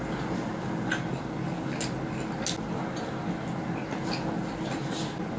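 Close-miked eating sounds: chewing roast chicken, with scattered wet mouth clicks and smacks, about seven in all, over a steady low hum.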